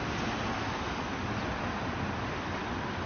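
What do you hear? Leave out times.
Steady road traffic noise from cars passing on a multi-lane city street.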